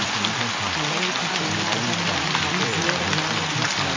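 Steady rain-like hiss scattered with small drop ticks, with a low, muffled spoken voice underneath: the buried affirmations of a subliminal track.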